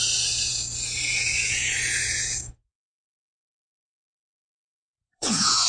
Sound effects > Objects / House appliances
syringe sucking water sound
sound of syringe filled with water sucking up and squirting sound. has this distinct slurping sound heard when characters morph.
ectoplasm, medical, slurp, squirt, suck, water, wet